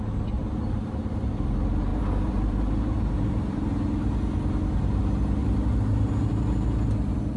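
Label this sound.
truck engine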